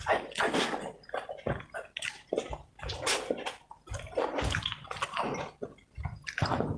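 Close-miked chewing of a mouthful of rice and egg curry, in irregular soft smacks and crunches with short pauses between.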